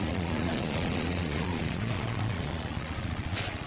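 Yamaha MT-15's single-cylinder 155 cc engine idling through its stock exhaust, a steady fast low thudding beat. A sharp click sounds about three and a half seconds in.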